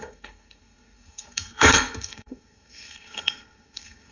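A single sharp thump about two seconds in, ringing out briefly, with faint clicks and rustles around it.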